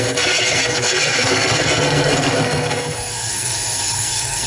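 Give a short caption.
Wood lathe starting up and spinning a bamboo and colored-pencil blank while a carbide-tipped hollowing tool scrapes out its inside: a harsh rasping over the lathe's steady hum. A few clicks come first.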